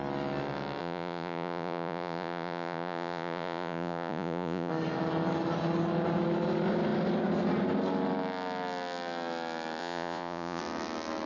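Propeller engine of an aerobatic airplane droning steadily as it climbs and dives, its tone swirling and sweeping up and down as the aircraft moves across the sky. A faint crackling hiss joins in from about eight and a half seconds in.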